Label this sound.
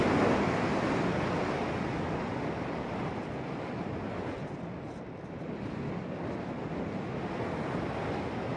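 wind noise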